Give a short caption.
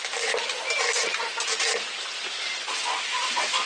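Food sizzling steadily in a hot pan while it is stirred, with a cooking utensil scraping and knocking against the pan.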